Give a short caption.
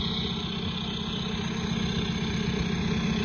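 VW 1.9 TDI (ALH) four-cylinder turbodiesel idling steadily, heard at the exhaust tailpipe.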